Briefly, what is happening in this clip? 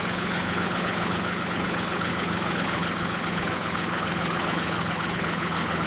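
Heavy truck engine running steadily with a deep low rumble.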